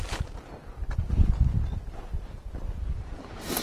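Footsteps and rustling on grass and dry leaves, with an irregular low rumble.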